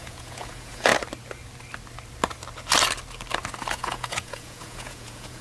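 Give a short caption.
Scattered handling sounds of a candle and its wrapping: soft crinkling with a few separate sharp clicks and taps.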